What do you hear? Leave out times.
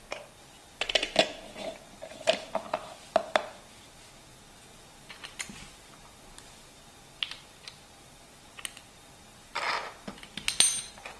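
Clicks, knocks and clinks of a Hario Skerton+ hand coffee grinder's plastic hopper, glass jar and metal parts being handled and fitted together. They come in small clusters.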